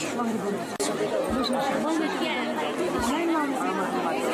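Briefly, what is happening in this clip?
A crowd of many voices speaking aloud at once, overlapping with no single voice standing out: a congregation praying out loud together.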